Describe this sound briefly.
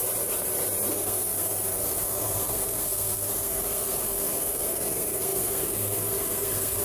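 Machinery running steadily in a workshop: an even hiss with a low steady hum under it.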